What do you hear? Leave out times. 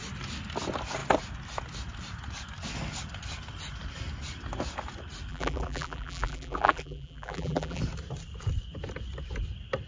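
Microfibre towel rubbing and scrubbing over a car's painted body panels during a waterless wash.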